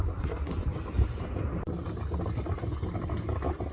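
Propane burner under a double boiler running with a steady low rumble.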